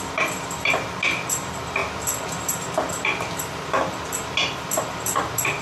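Wooden spatula stirring chickpeas in a pan, tapping against the pan's sides in short, irregular knocks about two or three a second.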